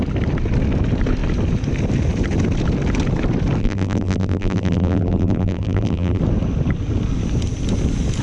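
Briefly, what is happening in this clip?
Wind buffeting the microphone of a chest-mounted action camera on a fast mountain-bike descent, over the tyres rolling on rough dirt and stones and a constant light clatter of the bike over the bumps.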